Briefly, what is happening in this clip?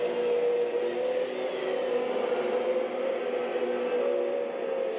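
Hydraulic pump of a Huina 1/14 K970 RC excavator running with a steady whine that wavers in pitch as the arm and plier attachment move under load.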